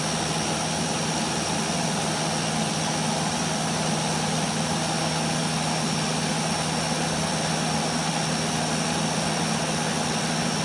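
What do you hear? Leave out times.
Small electric press-top blender (pink Krypton mini chopper) motor running steadily, blending blueberries, milk and ice cream into a milkshake.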